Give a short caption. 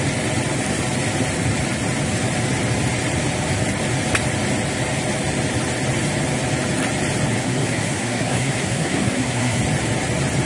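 A steady, unbroken drone like a small engine running.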